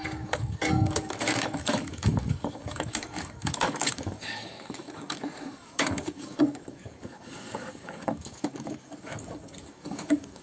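Handling noise of a plastic bottle on a round metal tray: irregular clicks, knocks and rustling as the bottle and tray are turned and adjusted by gloved hands.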